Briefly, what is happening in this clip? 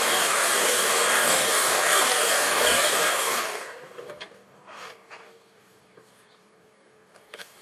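Handheld hair dryer blowing steadily with a faint whine, drying wet watercolour paint.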